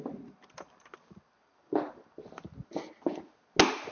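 Handling noise of a camera being picked up and moved: scattered knocks, taps and rustles, with one sharp click near the end.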